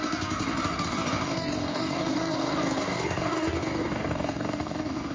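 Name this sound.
dirt bike engine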